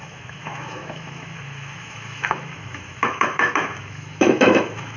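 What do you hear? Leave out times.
Nylon spatula stirring water into fried rendang spice paste in a non-stick wok.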